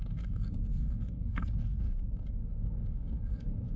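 Car cabin noise while driving: a steady low rumble of road and engine, with scattered light clicks and knocks, one a little stronger about halfway through.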